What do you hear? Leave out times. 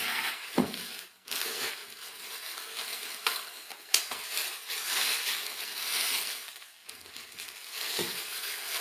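Thin clear plastic bag rustling and crinkling as a subwoofer is pulled out of it and unwrapped.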